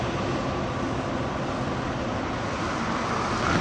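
Steady outdoor background noise at a harbour: an even hiss with no distinct events, swelling slightly near the end.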